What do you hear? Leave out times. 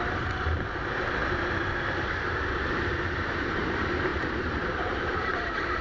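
Sodi rental kart's engine running hard on track, heard close up from the kart itself, its pitch rising and falling with the throttle through the corners.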